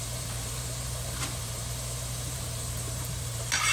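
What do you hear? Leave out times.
Chopped mushrooms sizzling in oil in a stainless steel skillet.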